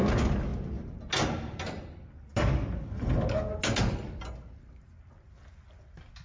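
Steel shipping-container doors being unlatched and swung open: the locking-bar handles and heavy doors clank loudly four times in the first four seconds, each clang ringing on in the steel box.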